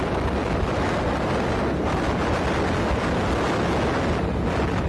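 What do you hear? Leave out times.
Wind rushing over the microphone of a camera in a moving road vehicle, with steady low road and engine rumble beneath.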